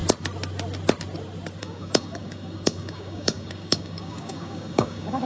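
Sledgehammer blows on a handled tool held against glowing leaf-spring steel on an anvil during hand forging. There are seven sharp metallic strikes, each with a brief ring, coming at an uneven pace of about one every half second to a second.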